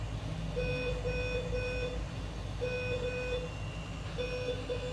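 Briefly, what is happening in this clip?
Hospital medical-equipment alarm beeping in the NICU.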